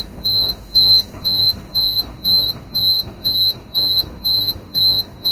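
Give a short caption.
Canon EOS 5 film SLR's self-timer beeper counting down.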